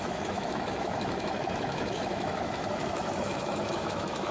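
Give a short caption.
A small homemade engine rig with a spinning flywheel runs steadily with a fast mechanical rattle as it is vibration-tested, clamped to a workbench.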